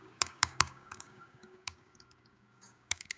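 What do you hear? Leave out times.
Computer keyboard being typed on in irregular runs of keystrokes, with a few sharper, louder key strikes among them.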